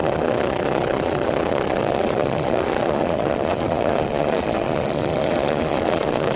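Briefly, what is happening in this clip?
Small single-cylinder four-stroke minibike engines running steadily while cruising, heard from on the bike.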